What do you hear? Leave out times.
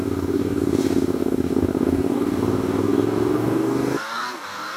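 Motorcycle engine running as the bike rides along at about 27 mph.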